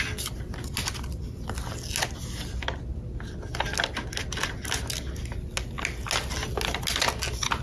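Paper adhesive labels being peeled off their backing liner and the label strip handled, making irregular small crackles, clicks and paper rustles, a few of them sharper.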